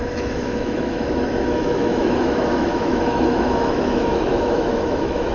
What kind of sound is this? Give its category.
Soundscapes > Urban